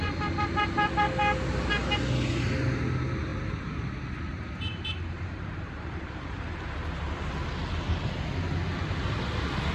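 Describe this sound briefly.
Farm tractors driving past one after another, engines running and tyres hissing on the wet road.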